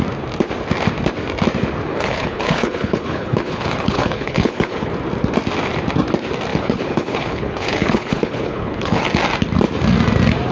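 Fireworks display: a rapid, irregular series of sharp bangs from shells and barrage shots, about two or three a second, over a continuous crackle of sparks.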